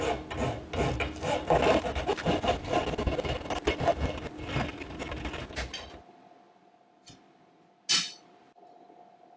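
Hand file rasping across the end of a metal bar clamped in a vise, in quick back-and-forth strokes, rounding the end so it no longer binds. The filing stops abruptly about six seconds in, and a single sharp metal click follows.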